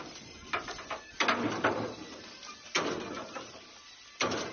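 Sugarcane stalks thrown down against the steel bed of a tractor trailer: about five sharp clattering impacts at irregular intervals of one to one and a half seconds, each ringing briefly.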